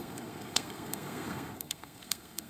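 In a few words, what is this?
blowing on fire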